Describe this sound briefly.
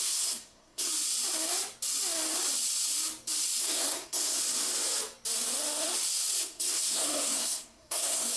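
Airbrush fitted with a homemade spatter cap (a caulking-tube end covered with fibre screen) spraying in about nine short hissing bursts, the trigger pressed and released over and over to fleck paint into a granite-look speckle.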